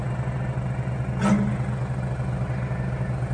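Charmhigh CHM-T48VA pick-and-place machine running with a steady low hum, and one short falling whir about one and a half seconds in as the gantry moves a mount head over the up-looking camera.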